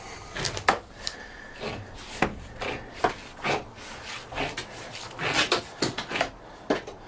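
Aluminum armor and outer jacket being peeled and pulled off a double-armored fiber optic cable by gloved hands. An irregular run of sharp crackles and snaps over scraping.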